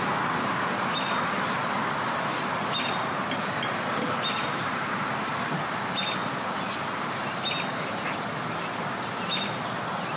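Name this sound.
bird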